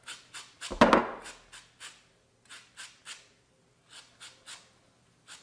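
Orange peel being zested on a hand grater over a glass bowl: repeated short scraping strokes, about two to three a second, with one louder knock about a second in.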